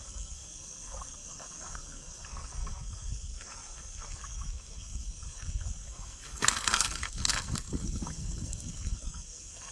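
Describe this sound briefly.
Wind buffeting the microphone in an uneven low rumble, over a steady high hiss.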